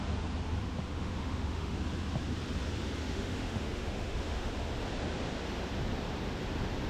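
Steady rushing noise of flowing river water, with a low wind rumble on the microphone.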